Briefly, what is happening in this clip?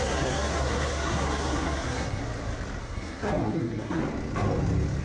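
Forklift engine running as the laden forklift climbs a steel loading ramp.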